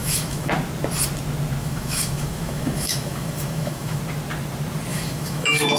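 Hairdressing scissors snipping through wet hair, a handful of soft, short snips spread out, with a brief louder sound about five and a half seconds in.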